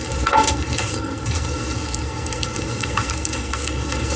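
Wooden spoon stirring a thick flour-and-olive-oil roux in a stainless steel pot: soft scraping with scattered light taps of the spoon against the pot, the sharpest about half a second in.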